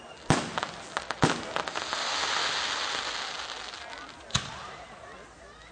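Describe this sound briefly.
Fireworks display: aerial shells bursting in sharp bangs, about seven of them at uneven gaps.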